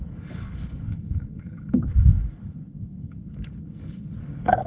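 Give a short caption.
Water lapping against a plastic kayak hull over a low wind rumble, with a few soft clicks and knocks from the fishing gear.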